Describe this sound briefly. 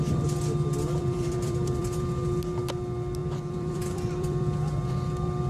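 Airbus A320 cabin heard from a seat over the wing: the IAE V2500 turbofan engines run at steady low power with a deep rumble and an even, unchanging whine while the aircraft taxis, thrust not yet advanced for take-off.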